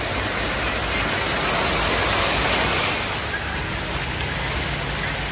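Steady rushing and sloshing of floodwater moving across a road, with a low rumble underneath. A little past halfway the hiss turns duller.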